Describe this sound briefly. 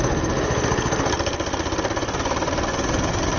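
Go-kart's small four-stroke engine running steadily under load as the kart drives along.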